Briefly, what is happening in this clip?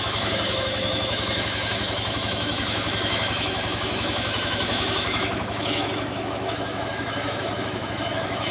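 Homemade engine-driven circular saw bench ripping a teak log.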